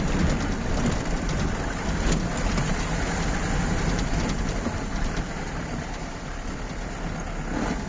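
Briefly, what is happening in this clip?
A motor vehicle engine running.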